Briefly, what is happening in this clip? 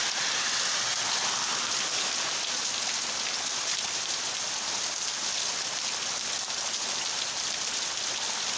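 Heavy rain falling steadily in a downpour.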